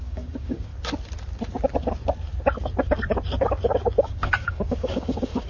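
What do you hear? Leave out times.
Several chickens clucking close by.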